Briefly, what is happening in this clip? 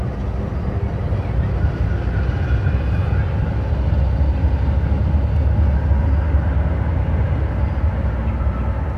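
Freight train crossing a steel truss trestle bridge.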